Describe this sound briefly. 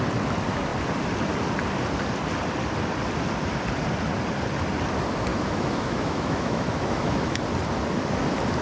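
Fast-flowing river water rushing over a shallow rocky bed: a steady, unbroken wash of water noise.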